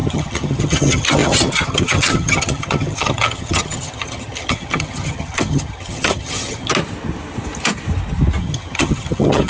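Plastic dashboard trim and steering-column shroud pieces being handled and pressed back into place, giving a series of sharp clicks and knocks spread through, over a low steady rumble.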